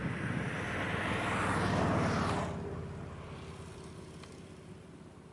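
An engine passing by: it swells to its loudest about one and a half seconds in, then fades away, leaving a low drone.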